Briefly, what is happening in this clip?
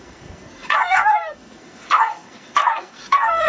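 Eight-week-old Irish Terrier puppy barking over and over: quick runs of short, high yaps with short pauses between the runs, and now and then a longer, drawn-out yelp.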